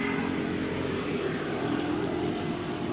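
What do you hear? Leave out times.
Steady engine drone, a hum of several pitched tones over a noisy rumble.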